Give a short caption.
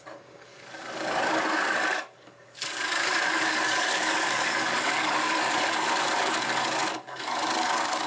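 Gouge cutting the inside of a spinning mimosa bowl on a wood lathe.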